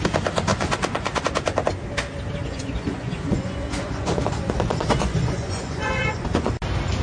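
A hammer tapping quickly and lightly, about eight blows a second for under two seconds, then a looser run of taps a few seconds later.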